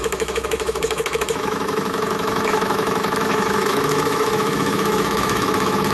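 Retrol miniature live-steam engine running fast, its exhaust beating in a rapid, even rhythm. About a second in, the sound changes to a smoother, steadier run.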